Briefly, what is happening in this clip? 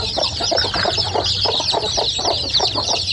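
A brood of week-old chicks peeping constantly in high, rapid chirps, with a mother hen clucking among them.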